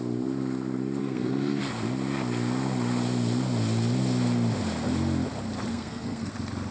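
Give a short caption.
Polaris RZR 800 side-by-side's twin-cylinder engine running under throttle, its pitch rising and dipping, with muddy water splashing as it ploughs through a puddle.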